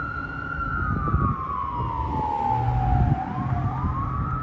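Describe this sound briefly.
Cars swish past.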